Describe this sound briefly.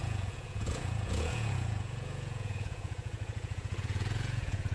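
Motorcycle engine running with a steady, even pulsing beat as the bike rides a rough dirt track.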